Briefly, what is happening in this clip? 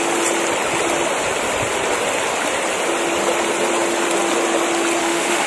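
Shallow river water rushing and trickling over stones, with splashing as a net and wading feet move through it. A steady hum cuts in and out over the water sound.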